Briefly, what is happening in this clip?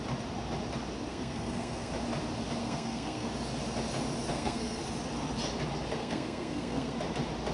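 Steady running noise of N700 series Shinkansen trains at a station platform, with a constant low hum throughout.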